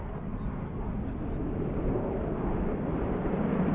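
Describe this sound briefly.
F-22 Raptor's twin Pratt & Whitney F119 turbofan engines roaring as the jet flies a display manoeuvre overhead.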